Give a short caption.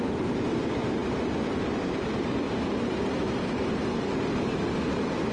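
Freight train of gas tank wagons rolling past, a steady, loud noise of wagon wheels on the rails.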